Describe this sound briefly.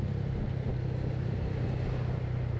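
Bored-up Yamaha Mio Soul scooter's single-cylinder engine running under way, with wind on the microphone.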